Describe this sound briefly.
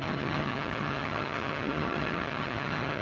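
Pioneer 300's flat-four Rotax engine and propeller running steadily at reduced power, heard inside the cockpit over the rush of airflow.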